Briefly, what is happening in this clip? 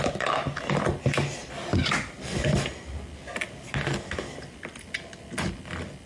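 Irregular clicks and knocks of a wire whisk and containers being handled while slime is mixed.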